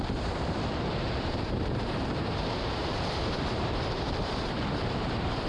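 Wind buffeting the microphone together with the rush of water and spray along the hulls of a Nacra 20 beach catamaran sailing fast in strong breeze. A loud, steady rushing noise with no breaks.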